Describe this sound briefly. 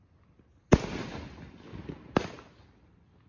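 A 200 gram 9-shot consumer firework cake firing its shells one after another.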